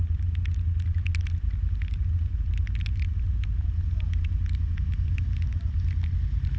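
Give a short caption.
Rapid crackling of raindrops hitting the camera over a loud, low, steady rumble.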